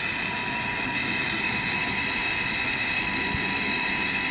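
Handheld gas torch flame burning steadily, heating an aluminum clip for brazing with an aluminum brazing rod.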